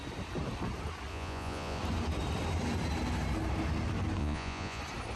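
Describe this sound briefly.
A train rolling over a railroad overpass, a steady rumble throughout.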